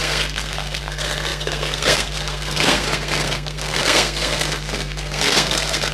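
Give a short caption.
Plastic crinkling and rustling as a large clear bag full of small sealed packets of diamond-painting drills is handled and emptied out. The rustling is irregular.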